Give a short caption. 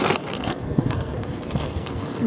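Zip-lock plastic bag crinkling as it is opened and peeled off a block of kinetic sand, in short irregular crackles.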